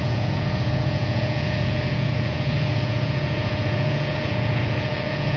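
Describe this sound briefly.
Sound-equipped HO scale model of Santa Fe EMD diesel locomotives running: the onboard sound decoder plays a diesel engine working steadily, with a thin steady whine over it. The consist and its boxcars roll past on the track.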